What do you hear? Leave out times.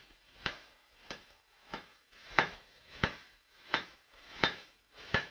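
Hand hammer forging a red-hot steel axe head on an anvil.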